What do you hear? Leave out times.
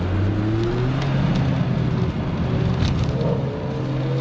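VW Mk1 Golf cabrio's 1.8i four-cylinder petrol engine pulling hard, heard from inside the cabin over road and wind noise.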